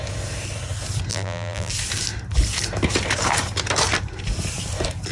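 Paper rustling and crinkling as a large paper envelope is handled and flipped over, with a few louder crackles between about two and a half and four seconds in.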